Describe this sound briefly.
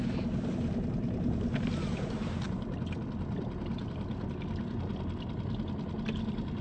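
Small Mercury outboard motor idling steadily on a skiff.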